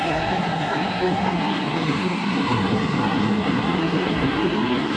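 New York City Q subway train moving through a station, its motors whining and rising in pitch over the first three seconds as it speeds up, over a steady rumble of wheels on the rails.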